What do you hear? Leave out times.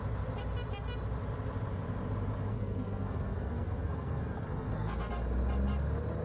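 Heavy trucks rolling slowly past in queued traffic, their diesel engines running with a deep, steady note.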